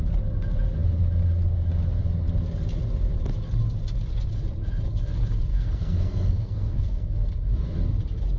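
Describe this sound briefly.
Toyota Land Cruiser 70 driving, heard from inside the cab: a steady low engine drone with road noise, shifting slightly a few times.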